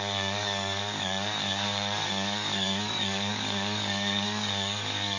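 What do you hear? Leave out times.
Small walk-behind tiller engine running steadily at working speed while its ridger cuts a furrow through the soil.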